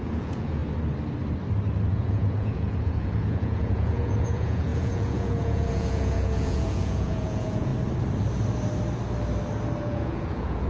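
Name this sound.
traffic noise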